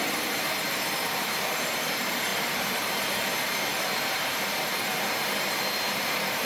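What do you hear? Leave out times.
Large vertical band saw sawing lengthwise through a big log as the carriage feeds it past the blade: a steady mechanical sawing noise with a high, even ring.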